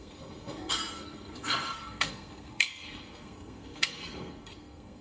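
Metal folding leg frame and slide rails of a pull-out cabinet dining table clicking and clacking as the frame is swung down and set on the floor: about six sharp knocks, the sharpest near the middle and about four seconds in, over a steady low hum.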